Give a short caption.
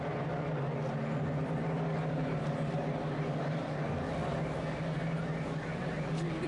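A steady low engine hum that holds one unchanging pitch, under the chatter of a large crowd.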